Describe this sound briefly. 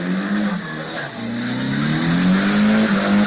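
Car drifting on wet tarmac: its engine revs up and down over and over as the throttle is worked through the slide, with a constant hiss of sliding tyres.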